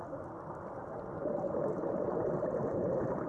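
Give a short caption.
Scuba diver breathing through a regulator underwater.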